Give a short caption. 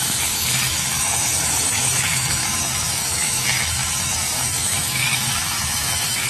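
Small electric motor turning an assembled single-cylinder model engine kit through its belt: a steady hum with faint light clicking from the moving parts.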